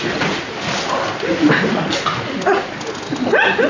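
A person's voice making short wordless sounds, with a brief rising cry about three and a half seconds in.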